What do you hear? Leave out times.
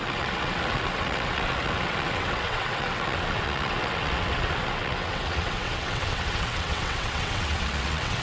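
Large fountain's many water jets splashing down into the basin.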